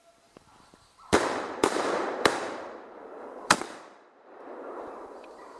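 Hunting rifle firing four shots in about two and a half seconds, each sharp report trailing off in a long echo through the woods.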